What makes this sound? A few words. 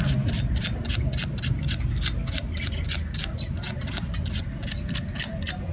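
scrubbing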